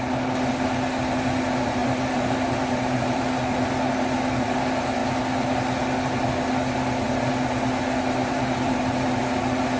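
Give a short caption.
Steady hum of a running appliance motor: one low, even tone under a constant airy rush, unchanging.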